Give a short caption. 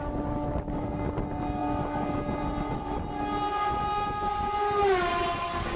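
Oncoming electric locomotive sounding its horn as it approaches on the adjacent track.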